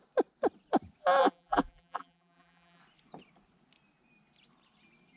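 Goose honking: a quick run of short calls with one longer honk in the first two seconds, then only a faint steady insect buzz.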